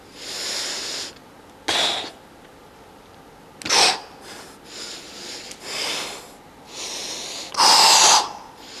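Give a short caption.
A man's forceful breathing while he strains through bodybuilding poses: about a dozen short, hard exhalations and puffs at irregular intervals.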